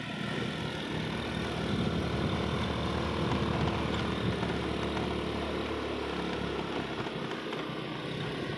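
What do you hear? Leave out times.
Motor scooter engine running steadily while riding along a paved path.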